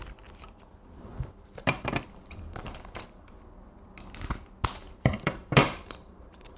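Foil trading-card pack wrapper crinkling and tearing as it is handled and ripped open: a run of irregular sharp crackles, the loudest a little before the end.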